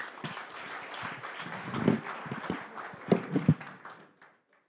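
Audience applauding, dying away about four and a half seconds in, with a few low knocks partway through.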